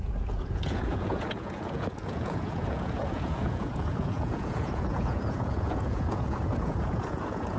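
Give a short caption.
Wind rushing over an outside-mounted microphone and the tyres of a Toyota Fortuner rolling over loose gravel and stones at speed, with scattered clicks of stones.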